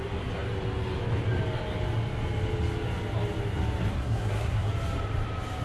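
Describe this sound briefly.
Keio 7000 series commuter train heard from inside the car: a steady low rumble with wheels clacking over rail joints.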